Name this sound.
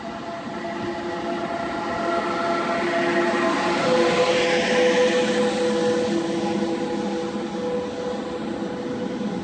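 train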